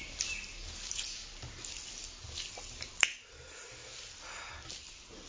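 Close-up eating sounds: a hand squishing and mixing rice and gravy on a banana leaf, with wet mouth smacks and clicks from chewing. A sharp click about three seconds in is the loudest.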